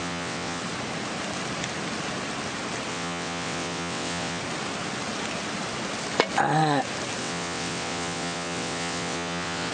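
Pork slices sizzling on a wire grate over a charcoal grill: a steady hiss with crackling from the charcoal. A sharp click about six seconds in, followed by a brief vocal sound.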